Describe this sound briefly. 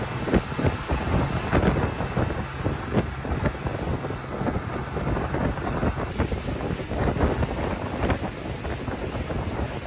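A boat's outboard motor running under way, with the wake spraying and splashing behind the boat and wind buffeting the microphone.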